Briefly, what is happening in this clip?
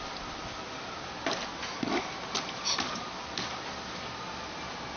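A toddler's hand slapping and splashing the water in a plastic water table: about a dozen sharp, irregular splashes.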